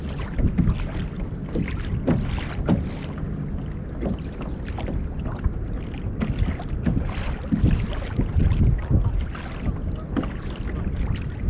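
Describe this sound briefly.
Small waves lapping and slapping irregularly against the hull of a Hobie Outback kayak under sail, with wind buffeting the microphone.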